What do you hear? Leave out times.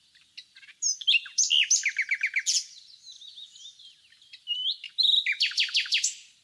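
Nightingale singing.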